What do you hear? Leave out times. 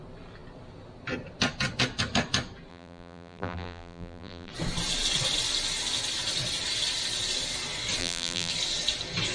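A quick run of about six light clinks.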